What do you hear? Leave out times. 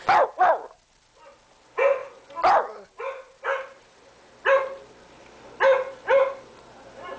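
Shih tzu barking over and over in short, sharp barks.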